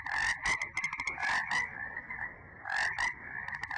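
Frogs croaking in a continuous chorus, with louder runs of rapid croaks about every second and a half.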